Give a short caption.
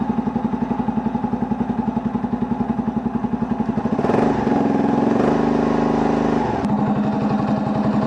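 Bajaj Pulsar's single-cylinder four-stroke engine idling with a fast, even beat.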